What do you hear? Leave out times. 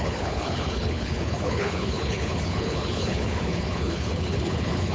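Freight train of steel covered hopper cars rolling past.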